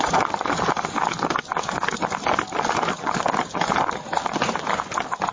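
Rapid running footsteps on a hard shop floor, heard close up from a body-worn camera on the runner, with the thumps and jostling of the camera and gear.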